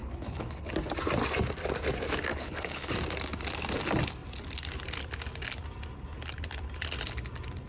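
Clear plastic zip bags holding vinyl decals crinkling and rustling as they are handled, with scattered light clicks and taps.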